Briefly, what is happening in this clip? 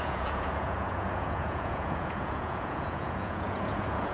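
Road traffic: vehicle engines and tyre noise on a highway, steady and gently swelling.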